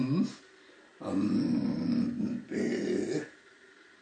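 A monk reciting a Buddhist prayer text aloud in a low chanting voice. One phrase ends about half a second in, and after a pause the recitation resumes a little past a second, breaking off briefly near three seconds before stopping.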